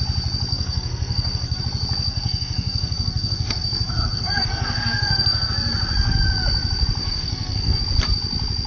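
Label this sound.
rooster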